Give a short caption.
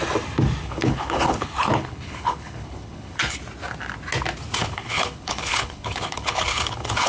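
Plastic wrapping crinkling and tearing as a wrapped plastic ice-bottle mold is unpacked from a cardboard box.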